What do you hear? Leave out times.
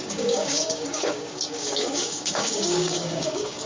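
Mustard oil sizzling and crackling in a kadai as fried small eggplants are lifted out with a slotted spoon, with a few sharp clinks of the spoon against the metal pan and plate.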